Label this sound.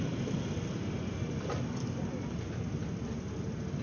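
motorcycle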